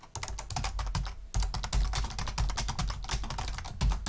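Typing on a computer keyboard: a quick, steady run of keystrokes.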